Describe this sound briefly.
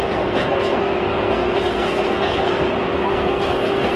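Freight train of open wagons rolling past, a steady noise of wheels on rail with one constant tone held through it.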